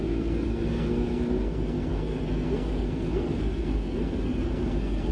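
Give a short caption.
Several motorcycle engines at low speed, the camera bike's supercharged Kawasaki Z H2 with its SC-Project exhaust among them, running with a steady low rumble while throttles are blipped, so the pitch rises and falls again and again.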